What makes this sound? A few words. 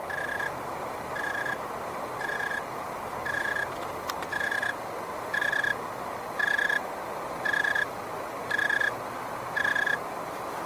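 cricket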